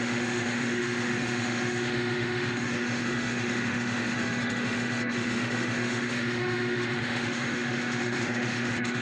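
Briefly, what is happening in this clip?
Myford 254 gear-head lathe running steadily while a twist drill in the tailstock bores into a rusted steel axle shaft turning in the chuck: a constant mechanical hum with a faint high whine that comes and goes.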